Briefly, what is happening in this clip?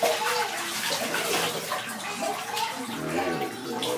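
Bathwater splashing and sloshing in a bathtub as a dog is washed by hand.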